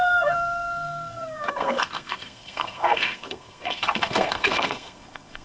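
A rooster crowing once: a long, held call that slides down in pitch at the end. It is followed by a couple of seconds of short, scratchy, clattering sounds.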